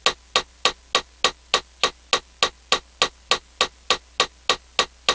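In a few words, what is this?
metronome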